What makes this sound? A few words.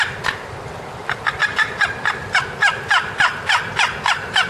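turkey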